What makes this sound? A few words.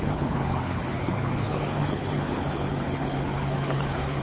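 engine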